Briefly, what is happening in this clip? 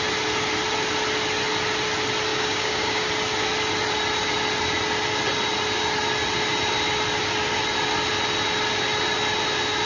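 Electric dog-grooming dryer running steadily: a constant rush of blown air with a steady motor whine.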